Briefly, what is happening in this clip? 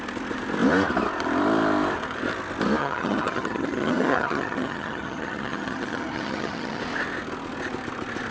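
Yamaha YZ250 two-stroke dirt bike engine on a trail ride, revving up and down in quick bursts.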